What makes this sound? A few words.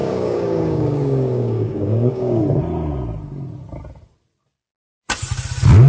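car exhaust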